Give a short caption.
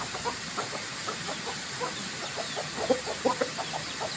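Indonesian village chickens (ayam kampung), a rooster and hens, giving short, scattered clucks while they forage, over a steady hiss.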